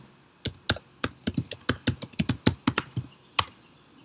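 Typing on a computer keyboard: quick, irregular key clicks, starting just over half a second in, with a brief pause near the end.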